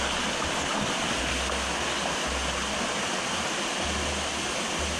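Steady rush of a small forest waterfall pouring into a shallow pool, with a low rumble coming and going underneath.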